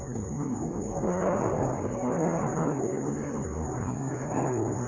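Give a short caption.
Twin-engine jet airliner passing overhead.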